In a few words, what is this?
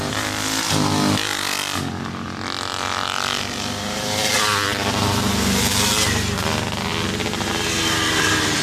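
motorcycle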